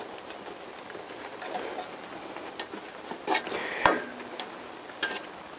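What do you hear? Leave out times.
A pump oil can being worked by hand to squirt engine oil onto the main bearing shells in an aluminium crankcase: scattered light clicks and taps.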